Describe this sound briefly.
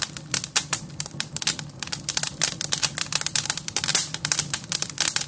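Crackling fireplace sound, a dense run of quick irregular pops and snaps over a low steady hum.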